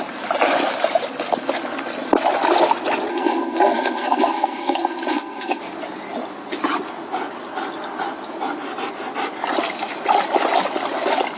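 A German shepherd wading in shallow lake water, with water trickling and splashing around its legs, and louder splashing near the end. One sharp click about two and a half seconds in.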